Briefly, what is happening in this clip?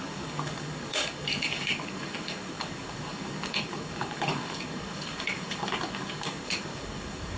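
A soft lip liner pencil being twisted in a small handheld cosmetic sharpener: scattered, irregular clicks and short scrapes.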